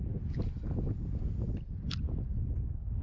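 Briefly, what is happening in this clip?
Wind buffeting the microphone as a steady low rumble.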